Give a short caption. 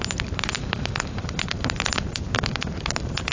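Wood fire of dry sticks crackling.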